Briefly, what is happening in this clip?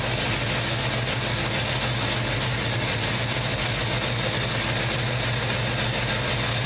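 1967 Chevelle's V8 idling steadily on a freshly installed distributor. The throttle is blipped by hand.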